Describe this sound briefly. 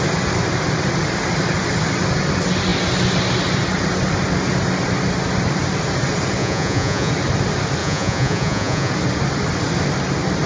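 Steady rushing hiss of spray-painting equipment: compressed air through the paint spray gun and booth ventilation running, with a low hum underneath.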